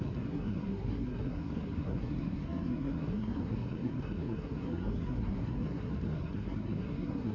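Steady low rumble of background noise, even in level, with no distinct events.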